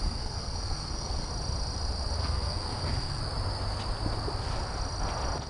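Woodland ambience dominated by insects droning steadily at a high pitch, with a few faint ticks and rustles scattered through it.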